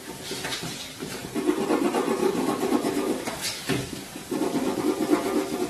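Coloured pencil scribbling rapidly back and forth on paper, shading in a drawing. The strokes get louder about a second in and pause briefly about three and a half seconds in.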